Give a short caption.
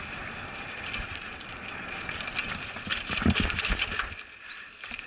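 Mountain bike descending a rough dirt trail: tyres rolling and crunching over dirt with repeated knocks and rattles from bumps, over a steady hiss.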